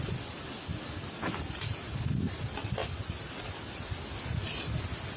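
Insects droning steadily in one high thin tone, with a few sharp clicks of spoons on plates between about one and a half and three seconds in.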